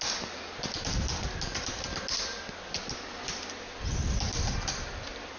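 Typing on a computer keyboard: irregular keystroke clicks, a few a second, with short pauses between bursts.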